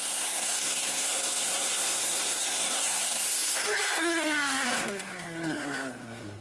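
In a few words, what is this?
vacuum motor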